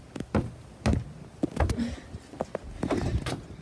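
Several irregular knocks and thuds of footsteps on wooden deck boards, with a door being handled as the walker goes into the house.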